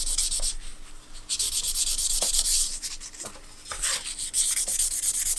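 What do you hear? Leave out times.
Sandpaper pressed against the pencil sharpener's steel shell as it spins in a power-tool chuck.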